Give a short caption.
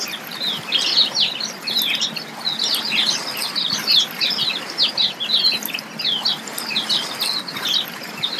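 Many small birds chirping in a dense, continuous chorus of short, quick calls.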